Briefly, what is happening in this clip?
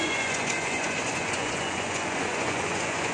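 Steady rain falling on a paved lane and shop shutters, an even hiss.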